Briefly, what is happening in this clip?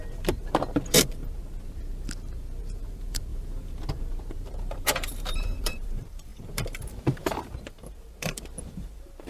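Car engine and road noise heard from inside the cabin.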